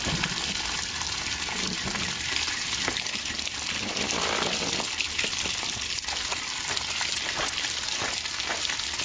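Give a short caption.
Water running steadily, a constant rushing hiss.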